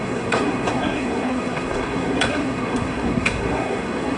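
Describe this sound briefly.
Spoons and forks clinking against plates during a meal.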